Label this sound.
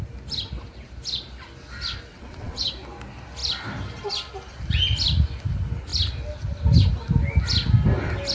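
bird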